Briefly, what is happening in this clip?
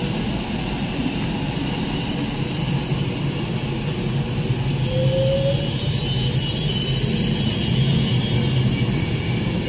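Avanti West Coast Class 390 Pendolino electric train rolling past the platform: a steady rumble of wheels on rail, with faint high squealing tones from the wheels.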